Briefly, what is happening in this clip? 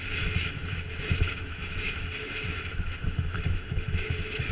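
Mountain bike descending fast on a rough, broken-tarmac track: tyre rumble and wind rushing over the GoPro's microphone, with repeated sharp knocks as the bike hits bumps and potholes.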